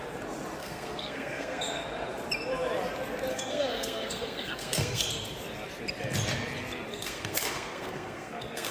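Busy gymnasium ambience: sneakers squeaking on the hardwood floor, voices in the hall and a couple of dull thuds about five and six seconds in, all with a hall echo.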